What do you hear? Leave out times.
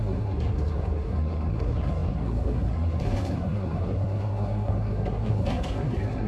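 Scania N230UD Enviro400 double-decker bus under way, heard from inside the passenger saloon: its five-cylinder diesel engine runs steadily under load with road noise.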